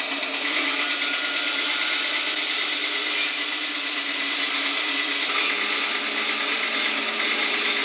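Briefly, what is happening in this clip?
10-inch Rikon bandsaw running and ripping a block of olive wood, a steady machine sound.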